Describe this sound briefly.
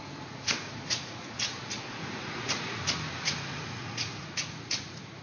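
Kitchen knife chopping a green vegetable on a plastic cutting board.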